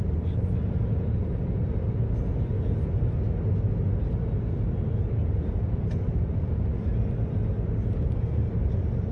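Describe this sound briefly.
Steady low road and wind rumble inside a car's cabin at highway speed.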